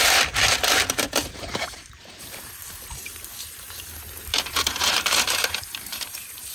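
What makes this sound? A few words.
stones on sieve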